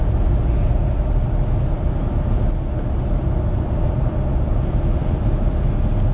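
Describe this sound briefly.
Steady road noise from a car cruising on the highway: a continuous low rumble of tyres and engine with a faint steady hum, heard from inside the cabin.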